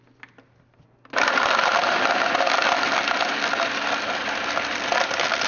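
Ninja countertop blender switched on about a second in, running loud and steady as its blades chop up a plastic water bottle. A few small clicks come just before it starts.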